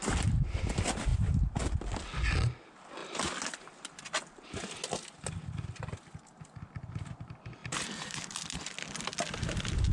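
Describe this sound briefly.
Irregular crunching, rustling and knocking, like footsteps on dry ground and snow and gear being handled, with low rumbles on the microphone at times.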